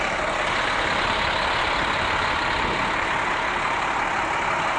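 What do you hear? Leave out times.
Steady street traffic noise, a constant hiss that runs without a break.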